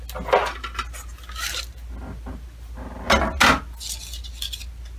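Clacks and clinks of a Big Shot's plastic cutting plate and thin metal Framelit dies being lifted and handled on paper, with short rustling between them. A louder pair of knocks comes about three and a half seconds in.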